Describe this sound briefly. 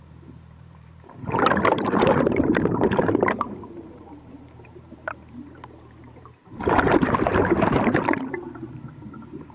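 A diver breathing through a hookah-fed regulator underwater.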